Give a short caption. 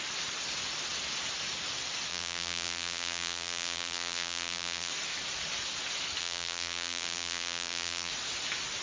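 Heavy downpour: a steady hiss of rain on the roof and paving, with water streaming off the roof edge onto the wet tiled floor.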